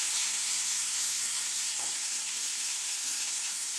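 Whole tilapia, marinated in turmeric, chilli and lemon, frying in hot oil in a frying pan just after going in: a loud, steady sizzle that eases off a little as it goes.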